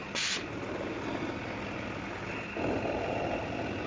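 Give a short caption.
Homemade CNC mini mill cutting mild steel with a 12 mm carbide end mill.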